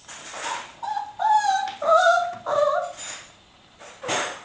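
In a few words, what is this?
puppy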